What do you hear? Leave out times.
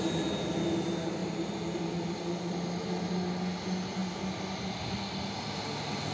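Airbus A320-family twin-jet airliner's engines running at low taxi power as it rolls along the runway.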